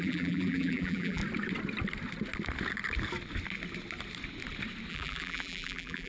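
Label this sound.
scuba bubbles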